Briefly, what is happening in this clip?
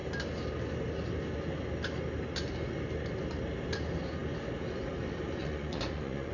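Steady low roar of a commercial gas wok burner, with scattered sharp clinks of metal against the steel wok.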